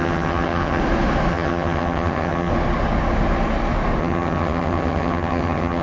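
ICE high-speed train running in the station: a steady rushing rumble with a few faint tones, easing off a little toward the end.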